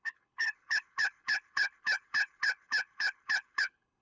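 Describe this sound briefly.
Turkey call worked by a hunter.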